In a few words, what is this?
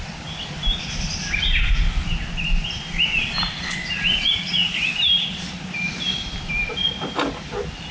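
birds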